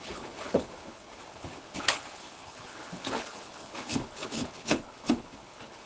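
Irregular knocks and scraping on wood around a window opening whose old window has been taken out. There are about seven sharp knocks, loudest about one and a half seconds in and again about four and a half seconds in.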